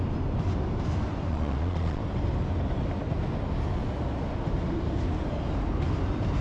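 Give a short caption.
A freight train's autorack cars rolling past: a steady loud rumble of steel wheels on rail with a clickety-clack of wheels over the rail joints.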